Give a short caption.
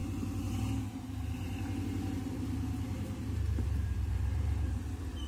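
Chevy S10 rock crawler's engine revving in pulls under load as it crawls up a rocky ledge.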